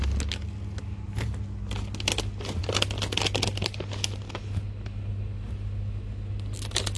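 Close, irregular rustling and crinkling: handling noise right at the microphone, with a steady low hum underneath.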